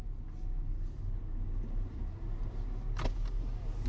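Mazda MX-5 (ND Roadster) engine and road noise heard inside the cabin as the car rolls slowly: a steady low rumble, with one sharp click a little after three seconds in.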